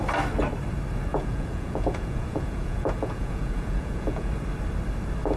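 Footsteps in heeled shoes clicking on a hard floor, about two steps a second, over a faint room hum.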